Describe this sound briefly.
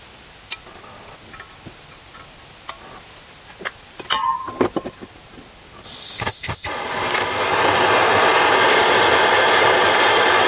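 A few small clicks and taps.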